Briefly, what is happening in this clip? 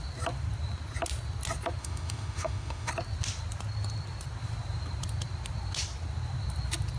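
Knife blade shaving a wooden bow drill spindle.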